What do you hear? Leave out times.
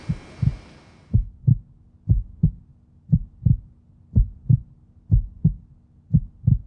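Human heartbeat.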